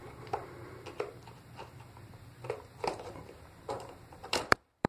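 Scattered small clicks and knocks of hands handling parts and the phone, about six of them at uneven intervals, the last near the end the loudest; then the sound cuts off suddenly.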